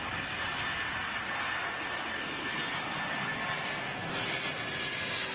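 Airbus A330 twin-engine jet airliner at takeoff thrust as it lifts off and climbs away. A steady, loud jet noise with a thin, steady whine from the engines.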